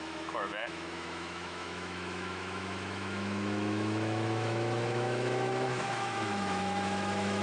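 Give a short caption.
Chevrolet Sonic RS 1.4-litre turbocharged four-cylinder accelerating hard from a stop, heard inside the cabin. The engine note climbs in pitch and drops back at each upshift, getting louder as the car picks up speed.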